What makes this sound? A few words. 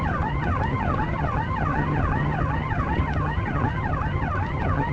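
siren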